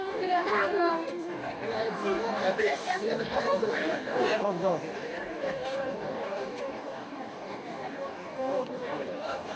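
Many people talking at once: the chatter of a busy market crowd.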